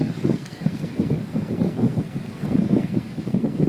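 Wind buffeting the microphone: an uneven low rumble that rises and falls in gusts, over small waves washing in the shallows.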